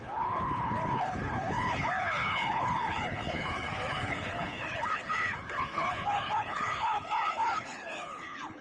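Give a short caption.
Spectators shouting and cheering on relay runners, many voices overlapping.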